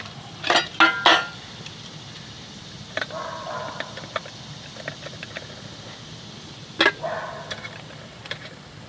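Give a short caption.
Metal clanking and clicking: a stainless steel bowl lid lifted off a small backpacking smoker.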